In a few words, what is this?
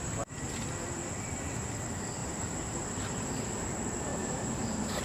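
insects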